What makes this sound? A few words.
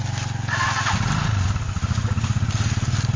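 motorcycle engine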